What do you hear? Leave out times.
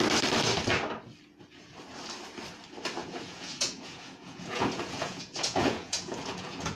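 A dog tearing and chewing apart a cardboard box: cardboard ripping and crackling in irregular bursts, with short pauses between.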